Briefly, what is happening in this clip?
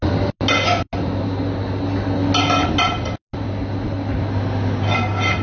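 A spoon clinking against a frying pan and ceramic plates as food is served out.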